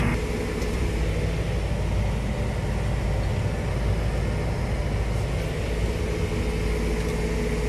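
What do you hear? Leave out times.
Tractor's diesel engine running steadily under load, heard from inside the cab as it drives across a cotton field.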